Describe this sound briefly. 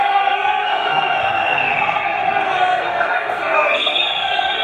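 A handball bouncing on a wooden sports-hall floor during play, mixed with voices across the hall.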